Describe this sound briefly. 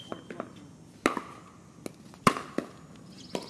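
Pickleball paddles striking a plastic ball in a fast rally.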